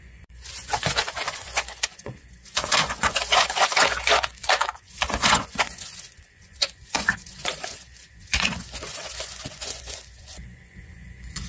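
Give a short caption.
Kitchen knife cutting an onion on a wooden cutting board: crunchy slicing noise in clusters.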